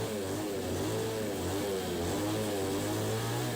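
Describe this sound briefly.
Two-stroke chainsaw running under load as its bar is swept flat across a trembesi (rain tree) root slab to level the rough surface. The engine pitch rises and falls over and over as it cuts.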